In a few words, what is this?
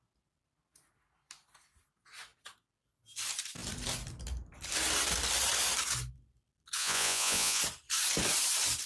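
tissue paper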